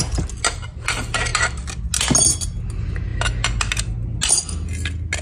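Mosaic glass nippers snapping pieces off the thin lower part of a clear glass vase: a string of sharp, irregular cracks and clinks as the glass breaks and small shards drop.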